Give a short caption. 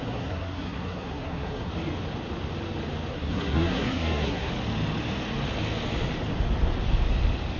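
Street traffic noise.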